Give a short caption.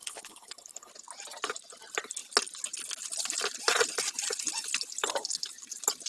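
Fish pieces coated in salt and turmeric frying in hot oil in a large wok: a steady high sizzle with frequent small crackling pops of spitting oil.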